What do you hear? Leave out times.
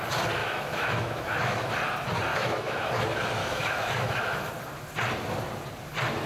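SY class 2-8-2 steam locomotive working hard with a heavy loaded coal train on an incline, its exhaust beating sharply and unevenly.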